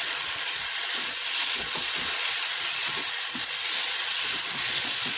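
Sabudana khichdi (sago pearls with potato and tomato) frying in a non-stick pan with a steady sizzling hiss, while a wooden spatula stirs it with short, irregular scraping and tapping sounds.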